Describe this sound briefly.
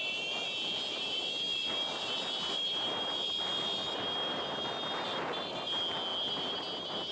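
Many motorcycle engines running together in a moving convoy, heard from one of the bikes in the pack. A steady high-pitched buzz sits over the engine and road noise.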